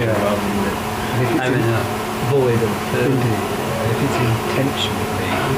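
Stepper motors of a Vector 3 3D printer buzzing in short tones that glide up and down in pitch as the axes move back and forth during a print, over a steady low hum.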